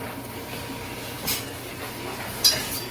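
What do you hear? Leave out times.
Kitchen utensils knocking against pots and dishes.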